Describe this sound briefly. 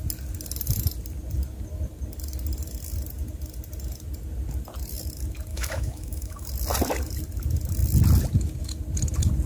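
A small hooked milkfish splashing at the pond's surface as it is played on the line, with scattered clicks and scrapes of the fishing rod and reel over a steady low rumble.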